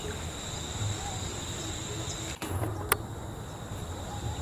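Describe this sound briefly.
Steady high-pitched insect drone in forest undergrowth over a low rumble.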